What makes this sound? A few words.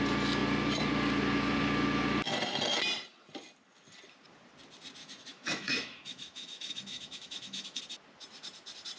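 welder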